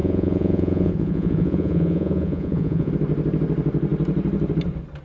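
Motorcycle engine running at low speed through the ride, its note loosening into a slow pulsing beat about two and a half seconds in, then stopping suddenly about four and a half seconds in.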